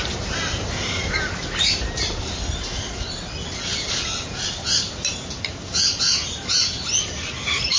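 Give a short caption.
Birds chirping and calling over a faint steady hiss.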